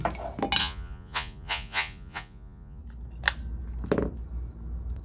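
AA batteries being pried out of a Sony TV remote's battery compartment and set down on the table: a string of sharp plastic-and-metal clicks and clinks, most of them in the first couple of seconds, then a few more spaced out.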